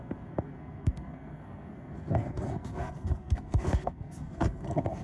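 Handling noise from a phone being turned around on its holder: a string of clicks, knocks and scraping as fingers move over the phone and mount, busiest from about two to three and a half seconds in.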